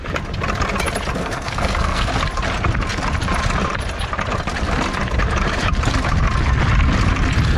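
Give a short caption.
Mountain bike descending a rocky dirt trail: tyres crunching over loose stones and the bike rattling in a dense, continuous run of knocks, over a steady low rush of noise.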